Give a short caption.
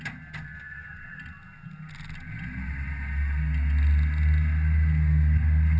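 Outboard motor running under power.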